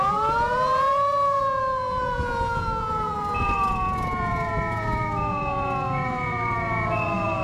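A siren wails, rising in pitch for about a second and then falling slowly for several seconds. From about two and a half seconds in, a second, higher siren alternates between two tones, hi-lo, under a steady vehicle running sound.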